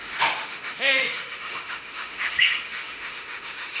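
A dog gives a single short bark about a second in, after a sharp click; a brief high-pitched sound follows later.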